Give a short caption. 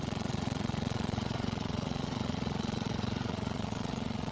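The single-cylinder engine of a 1968 Sears Suburban 12 garden tractor runs steadily while the tractor is driven.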